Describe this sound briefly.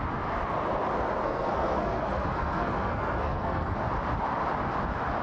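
Steady motorway traffic noise: the continuous tyre roar and engine rumble of cars and lorries passing on a busy dual carriageway.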